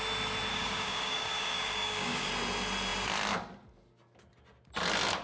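Cordless driver running steadily for about four seconds with a motor whine, driving a self-tapping screw into a galvanized sheet-metal duct seam, then cutting off with a brief louder burst. Two short loud bursts follow near the end.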